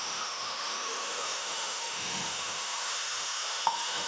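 Electric blender running, chopping dried red chillies with water into chili paste. The motor's whine rises as it spins up at the start, then holds steady, with one short click near the end.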